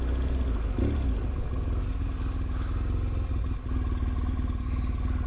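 Motorcycle engine running steadily under way, picked up by the rider's helmet-mounted camera along with a strong low rumble. There is a brief dip in the sound about three and a half seconds in.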